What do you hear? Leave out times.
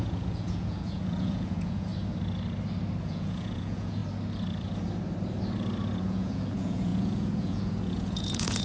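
Kitten purring steadily, a low continuous rumble.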